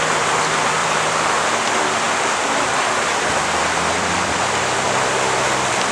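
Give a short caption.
Steady rushing noise with a faint low hum beneath it.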